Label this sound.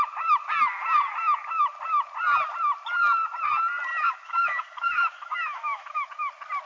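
gull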